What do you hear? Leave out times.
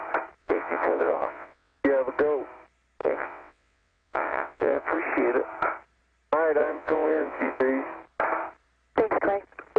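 Speech over a spacewalk radio loop.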